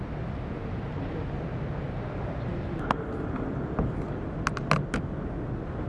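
An iPad in a case handled and set down on a wooden table: a sharp tap about halfway through, then a quick cluster of clicks and taps a little later, over a steady low rumble of background noise. A steady tone comes in near the end.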